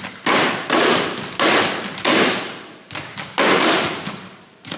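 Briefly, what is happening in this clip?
A group performing hand percussion in unison: rhythmic slaps, taps and claps in repeated patterned phrases broken by short pauses.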